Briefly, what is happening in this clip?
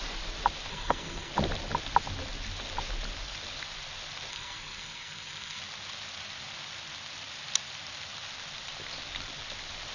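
Steady light rain pattering as a soft, even hiss.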